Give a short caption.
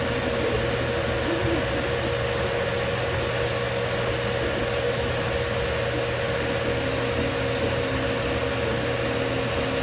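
FDM 3D printer running mid-print: a steady hum and hiss, with faint motor tones shifting in pitch as the print head moves.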